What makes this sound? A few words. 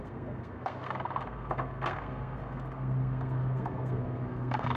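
racket ball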